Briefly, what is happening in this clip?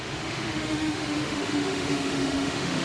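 MP 89 rubber-tyred metro train running into the station and braking, a steady rushing noise that grows louder with a whine falling in pitch as it slows.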